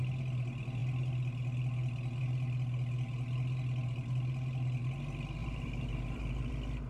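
Ford Torino's engine idling steadily, heard at its exhaust as a deep, even drone with no revving. It cuts in suddenly just after the start and drops away near the end.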